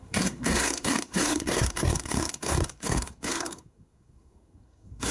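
Pneumatic impact wrench hammering in a quick string of about ten short bursts, then one more burst after a pause near the end, loosening the rocker arm shaft bolts on a tractor cylinder head.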